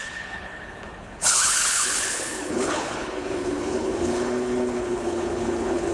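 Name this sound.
hiss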